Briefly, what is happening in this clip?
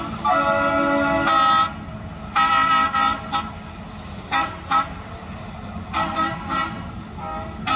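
Air horns on railway track maintenance machines sounding repeatedly.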